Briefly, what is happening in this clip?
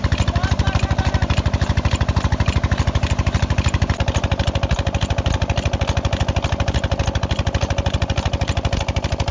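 Water gushing from a tube-well outlet pipe and splashing hard onto a motorcycle and into the channel, a dense, fast-beating splash.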